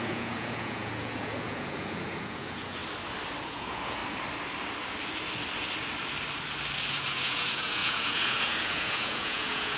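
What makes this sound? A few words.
vehicle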